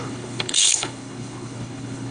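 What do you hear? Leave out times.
Socket ratchet clicking and metal tools clinking while a chain rivet tool is tightened onto a motorcycle O-ring chain's master link to flare the link pins. Scattered clicks and clinks.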